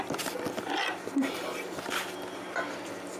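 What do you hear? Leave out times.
Kitchenware clattering: a glass measuring cup and a metal pot being handled, with irregular knocks, clinks and scrapes.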